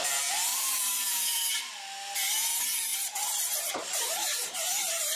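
Air-powered right-angle grinder with a small abrasive disc running against rusty steel, scouring the caliper mounting surfaces on a rear axle. Its whine wavers in pitch as it bears on the metal, eases briefly about one and a half seconds in, then picks up again and stops near the end.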